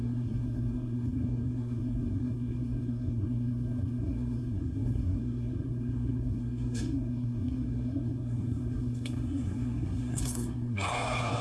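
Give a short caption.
Steady low electrical hum.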